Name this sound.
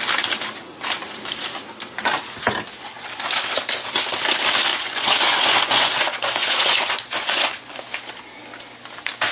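aluminium foil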